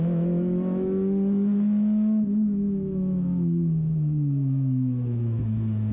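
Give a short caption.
Modified race car's engine heard from inside the cabin while lapping a wet circuit.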